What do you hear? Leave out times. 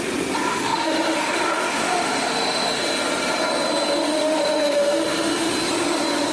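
Bandsaw running and cutting lengthwise through a maple propeller blank, trimming it along the traced pattern.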